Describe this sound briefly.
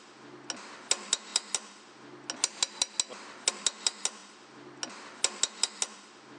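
Light hammer taps driving a part down into a 1985 Rolls-Royce Corniche water pump housing, in short runs of four or five sharp strikes with brief pauses between.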